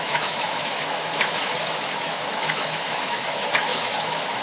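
Circular sock-knitting machine running, its needles giving a dense, steady crackling clatter, with a sharper click about once a second.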